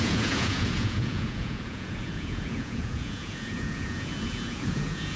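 Thunderstorm: rain hissing with rumbling thunder, starting suddenly with a loud crash. Faint short tones of different pitches sound over it from about three seconds in.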